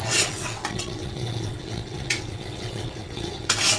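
Steel ladle moving through hot chai in an aluminium saucepan, scraping against the pan a few times in short strokes, over a steady low hum.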